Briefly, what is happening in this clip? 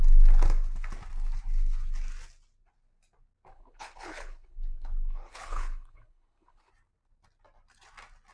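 Cardboard trading-card box being torn open and its foil-wrapped packs pulled out and handled.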